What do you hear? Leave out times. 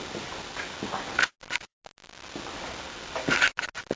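Steady rush of air from a running 1950s Lasko box fan driven by a replacement 1/6 hp GE motor. The sound cuts out briefly several times, and sharp scrapes and knocks of the handheld camera come through.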